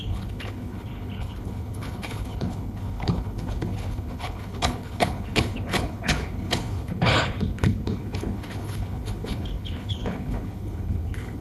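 Young chickens pecking at the pen floor: a quick run of sharp taps about halfway through, then a short rustle, with a few faint high peeps.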